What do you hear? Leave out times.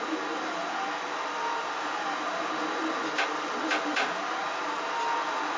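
3D printer's stepper motors whining as the print head moves.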